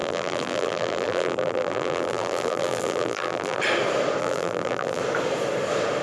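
A loud, steady rushing drone of running machinery or ventilation. About three and a half seconds in come two sharp knocks half a second apart, followed by two fainter clicks.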